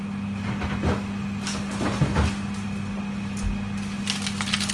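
Knocks and bumps of a freezer being opened and frozen items moved about, over a steady low hum. Near the end, a dense run of crinkling from a plastic bag of frozen dumplings being handled.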